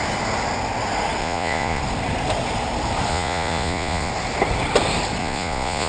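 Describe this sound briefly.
Steady rushing outdoor noise, like wind on the microphone, with a few faint clicks and some brief high beeps.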